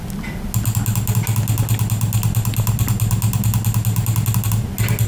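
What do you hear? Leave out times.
Rapid, evenly spaced clicking over a low hum, from a computer being operated while the on-screen chart scrolls.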